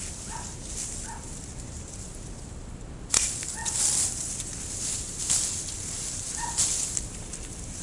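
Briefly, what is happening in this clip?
Hand pruning shears snipping Japanese maple branches, a few sharp clicks, with the leafy branches rustling in bursts as they are handled. Short, high calls repeat throughout.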